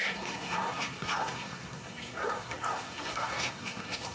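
A Chihuahua giving several short, faint yips and whines, after a brief loud sound right at the start.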